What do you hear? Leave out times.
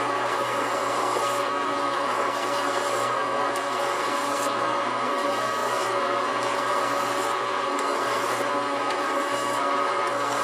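Metal lathe running steadily with a whine from its motor and gearing while a hand file is held against the spinning metal bushing to take the edge off.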